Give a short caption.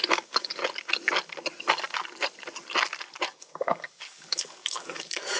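A person chewing food close to the microphone: a steady stream of small wet clicks and crackles from the mouth.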